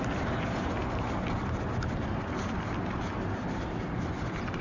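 A bicycle rolling along a rough paved road: steady tyre and riding noise with a few light clicks.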